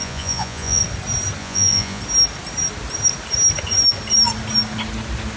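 A bird's high, thin call note repeated evenly, about two or three times a second, faint, stopping about four and a half seconds in, over a low, soft background rumble.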